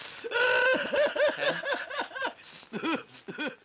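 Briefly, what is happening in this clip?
Laughter in several bouts, the voice's pitch quavering quickly up and down.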